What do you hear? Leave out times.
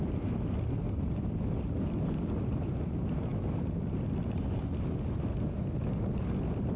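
Steady tyre and wind noise from a moving car, an even low rush that does not change.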